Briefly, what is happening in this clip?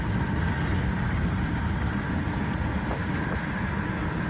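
Steady road and engine noise inside a moving car at highway speed: a continuous low rumble with a faint high steady whine over it.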